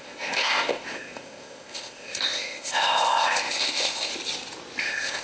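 A small takeout cup and its lid being handled and worked open, with a few sharp clicks and a stretch of crinkling a little past the middle.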